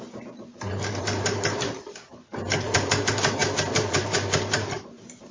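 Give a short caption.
Overlocker (serger) stitching through fabric in four short runs with pauses between. The motor hums with a fast, even clatter of stitches.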